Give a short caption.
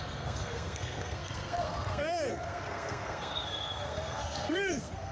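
Sounds of a basketball game in a large gym: a ball dribbling on the hardwood floor, with several short sneaker squeaks and background voices from the bench and spectators.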